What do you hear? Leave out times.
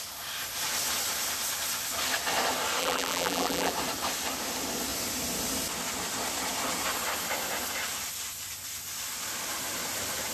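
High-pressure water jet from a pressure washer wand blasting a car's wheel arch and fender: a steady hiss and spatter of water whose tone shifts as the jet moves over the bodywork and tyre.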